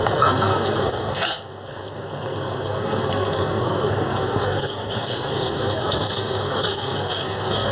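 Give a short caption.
Minced beef fritters sizzling and crackling in hot oil in a stainless steel frying pan.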